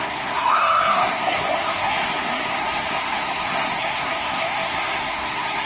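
Steady hiss and patter of water streaming and dripping down from a rock overhang into a pool below. About a second in, a brief high voice sounds over it.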